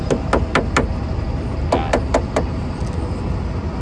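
Pliers tapping rubber door-edge trim, with its metal core, onto the edge of a car door. There is a quick run of sharp knocks about five a second, then after a pause of about a second, four more.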